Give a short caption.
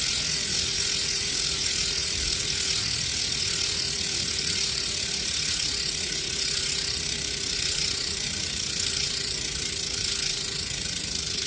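DT Swiss 350 rear hub with a 36-tooth star ratchet freewheeling as the wheel spins: a fast, continuous buzz of ratchet clicks, a little bit quiet, fading slowly as the wheel coasts down.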